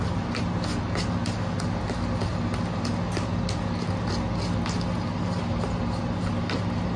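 Tint brush stirring and scraping bleach paste (bleach powder mixed with developer) around a plastic mixing bowl, with irregular small clicks and wet squishes as it works out clumps at the bottom, over a steady low hum.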